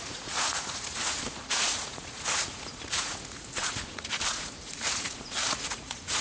me walking on dry leaves in a forest in early spring
birds, field-recording, footstep, forest, leaves, step, walk, walking